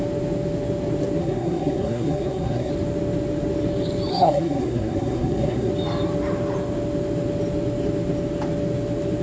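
A dog gives one short, high whimper about halfway through, over a steady hum with a constant tone.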